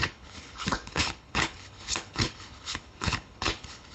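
A tarot card deck being shuffled by hand: a quiet run of soft card slaps and clicks, about three a second.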